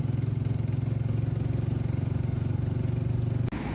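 Motorcycle engine of a tricycle running steadily, heard from inside its sidecar cab as a loud, even low drone. It cuts off suddenly near the end.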